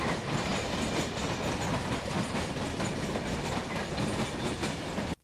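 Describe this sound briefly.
Freight train of covered hopper cars rolling past, its wheels clattering over the rail joints and diamond-crossing frogs in a steady, heavy rumble.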